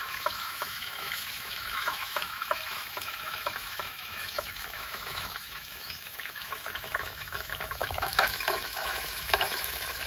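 Quail pieces sizzling as they fry in hot oil in a frying pan, turned with chopsticks, with a steady hiss and scattered pops and clicks; a little louder about eight seconds in.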